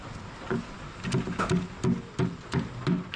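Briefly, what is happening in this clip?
Meat cleaver chopping whole chickens into bone-in pieces on a round wooden chopping board.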